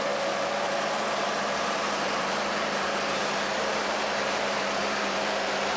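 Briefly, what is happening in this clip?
Tractor engines running. First a Case IH Puma idles while its trailer tips a load of chopped maize.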